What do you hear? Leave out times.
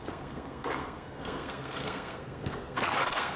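A large cardboard box being opened with a utility knife.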